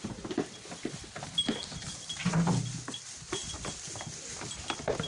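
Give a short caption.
Miniature goats moving about on straw bedding in a barn.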